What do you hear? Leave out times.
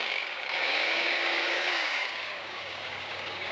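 Electric fillet knife running in two short bursts.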